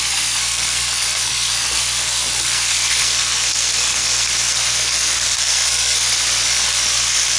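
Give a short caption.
Beef steaks frying in a hot non-stick pan, a steady, even sizzle.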